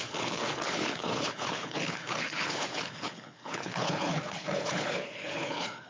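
A knife sawing back and forth through the crisp, crackly crust of an artisan walnut loaf, a dense run of crunching and scraping that stops about six seconds in.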